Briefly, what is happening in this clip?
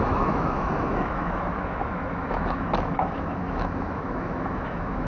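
Wind buffeting the microphone of a moving camera over a steady hum of street traffic.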